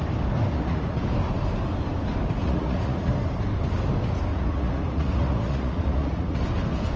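Freight train of autorack cars rolling past close by: a steady rumble of steel wheels on the rails with occasional clacks over the rail joints.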